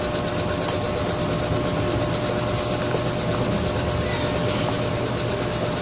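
Steady mechanical background hum with a fast, even pulsing hiss, and no distinct handling knocks.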